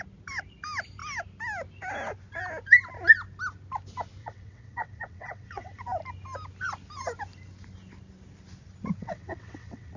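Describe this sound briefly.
Two-week-old Labrador puppies squeaking and whimpering: a rapid string of short, high calls that each slide downward in pitch.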